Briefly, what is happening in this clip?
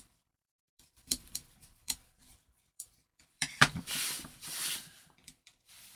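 Small clicks and scrapes of a screwdriver and wire being worked into the screw terminal block of a small relay circuit board.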